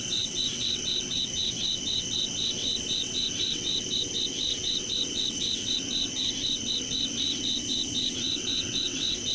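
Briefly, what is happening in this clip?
Night insects.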